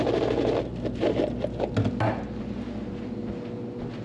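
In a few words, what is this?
kitchen utensils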